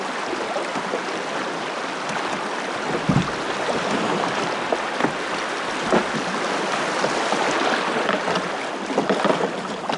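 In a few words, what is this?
river rapids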